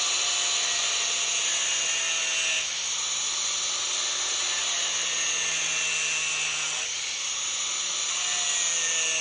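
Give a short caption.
Angle grinder with a cut-off disc running and cutting into the metal casing of an electric fuel pump.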